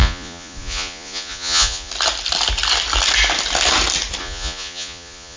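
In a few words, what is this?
card pack wrapper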